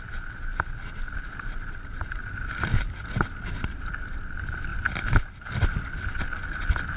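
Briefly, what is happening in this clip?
Mountain bike ridden fast over dirt and loose rocky trail: wind buffeting the microphone and a low rumble.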